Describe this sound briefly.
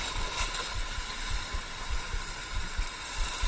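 Choppy sea washing against rocks, with gusting wind buffeting the microphone in an uneven low rumble.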